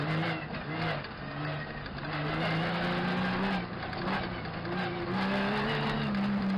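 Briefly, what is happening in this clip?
Rally car engine heard from inside the cabin, revving hard and rising and falling in pitch over and over as it shifts gear and lifts for corners on a loose dirt stage. Sharp clicks of gravel and stones hitting the car run throughout.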